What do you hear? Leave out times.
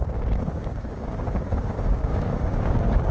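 Low, uneven rumble of a vehicle travelling on a road, with wind buffeting the microphone.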